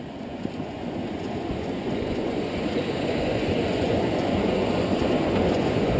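A small forest stream rushing over rocks, a steady watery hiss that fades in and grows louder. Near the end there is one sharp knock.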